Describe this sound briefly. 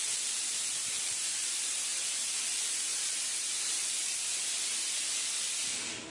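Wall putty spray machine's gun hissing steadily as it sprays putty onto a wall.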